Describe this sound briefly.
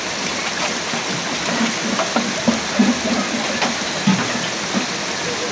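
Feed being stirred in a metal bucket: liquid sloshing.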